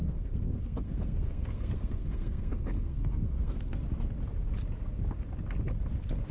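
Wind buffeting the microphone over the steady rumble of a mountain bike rolling downhill, its tyres and frame rattling over loose stones with scattered clicks and knocks.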